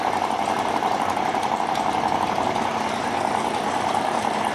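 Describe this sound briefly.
Supercharged engine of a blue Aston Martin-bodied drag car idling steadily on the drag strip's start line, loud and unchanging.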